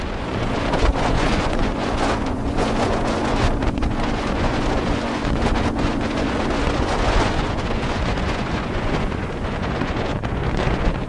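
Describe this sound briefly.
Wind buffeting the microphone of a moving motorcycle.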